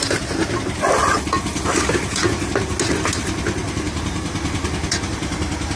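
A metal spoon stirring and scraping frying onion and spice masala in an aluminium pot, clicking against the pot's side about a dozen times over the first three and a half seconds, with the masala sizzling. A steady low rumble runs underneath.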